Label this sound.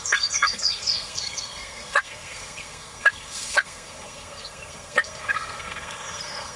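turkey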